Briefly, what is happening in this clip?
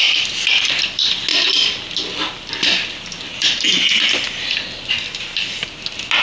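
Hard plastic parts of a transforming Power Ranger motorbike figure clicking and rattling as it is twisted and folded by hand, in irregular quick clicks and scrapes.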